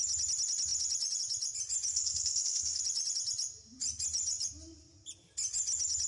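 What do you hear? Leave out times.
Caged male olive-backed sunbird singing.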